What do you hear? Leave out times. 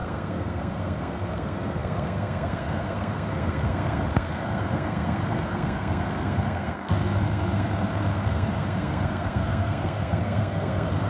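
Diesel-fired forced-air burner running, its blower fan and flame giving a steady rushing noise over a constant hum.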